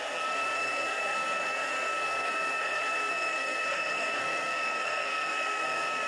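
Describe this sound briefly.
Craft heat embossing gun blowing hot air steadily, melting gold embossing powder on a stamped cardstock tag.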